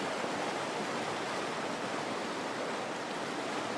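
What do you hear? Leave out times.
Creek rapids rushing over rocks, a steady, even noise of fast-flowing white water.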